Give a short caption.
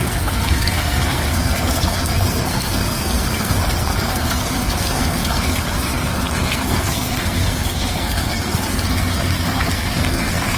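Water trickling steadily into a small garden pond from its rockery, with a few clicks along the way.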